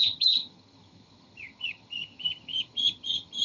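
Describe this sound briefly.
Ducklings peeping.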